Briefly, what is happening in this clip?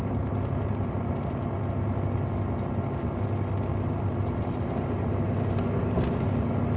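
A 2006 MCI D4500CL coach's Caterpillar C13 ACERT diesel heard from on board, working hard as the bus accelerates.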